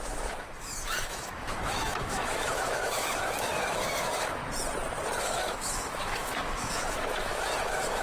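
Electric motor and gear drive of a 1/10-scale RC rock crawler whining under power while its tires scrabble on rock, with scattered clicks and knocks. It is failing to climb the rock step and makes little progress.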